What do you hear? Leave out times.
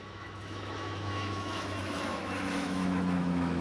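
A low-flying geological survey plane passing overhead.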